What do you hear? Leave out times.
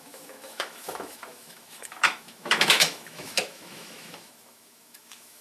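Cirqus Voltaire pinball playfield being lowered into the cabinet and lifted back up: knocks and clunks.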